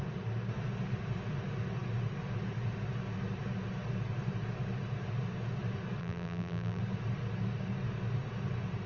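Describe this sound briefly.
Aicok single-serve pod coffee maker running a brew cycle: a steady, even hum from the machine's pump.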